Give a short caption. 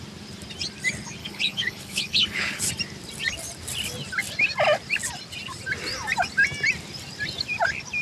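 Young grey francolins giving short, repeated rising-and-falling chirps, with a few louder calls scattered through.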